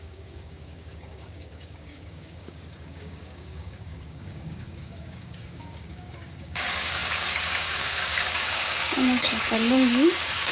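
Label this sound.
frying food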